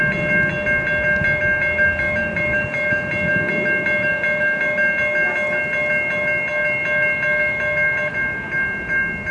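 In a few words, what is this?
crossing bell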